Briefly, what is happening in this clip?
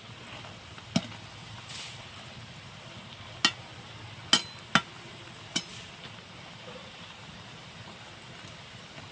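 Koftas deep-frying in hot oil in an aluminium kadai: a steady sizzle.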